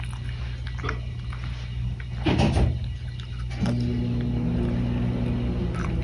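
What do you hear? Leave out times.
Cat crunching dry kibble, with a few soft knocks as it leaves the tray.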